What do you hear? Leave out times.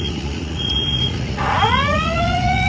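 Fire alarm voice-evacuation speaker sounding the whoop tone.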